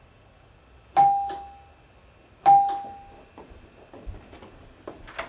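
Doorbell rung twice, about a second and a half apart, each chime a clear tone that fades away; a short clatter follows near the end.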